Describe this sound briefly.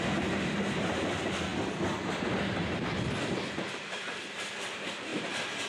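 CSX freight train passing close by, its steel wheels clattering over the rail joints as the freight cars roll past.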